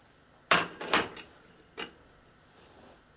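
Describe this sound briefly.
Ceramic crockery knocking and clinking on a kitchen counter: a plate and small bowl are set down and tapped together in a handful of separate knocks.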